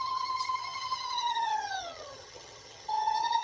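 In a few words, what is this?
siren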